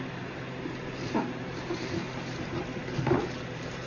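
Vornado 133DC air circulator with a brushless DC motor running at full speed: a steady rush of air over a low hum. Two brief louder noises cut in, about one and a half seconds in and again near the end, the second the loudest.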